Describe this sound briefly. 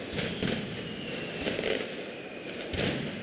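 Mascletà firecracker barrage.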